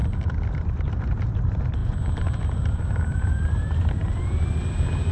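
Twin electric motors and propellers of an RC P-38 model taxiing on the ground, their whine rising in pitch about halfway through as the throttle opens, then holding steady over a constant low rumble.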